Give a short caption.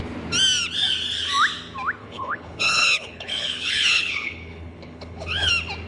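Indian ringneck parakeets calling: repeated harsh squawks and quick rising chirps, coming in clusters with short pauses between.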